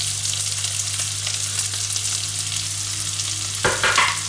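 Chopped onions sizzling steadily in hot coconut oil in a nonstick wok.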